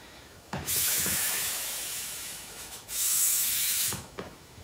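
Exercise sliders under bare feet gliding over a wooden floor, a hissing swish as the feet are pushed out and drawn back in during plank pikes, with short quiet pauses between strokes.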